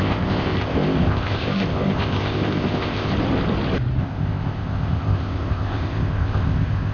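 Motorboat under way at speed: the engine hums steadily beneath water rushing along the hull, with wind buffeting the microphone. The sound changes abruptly about three and a half seconds in.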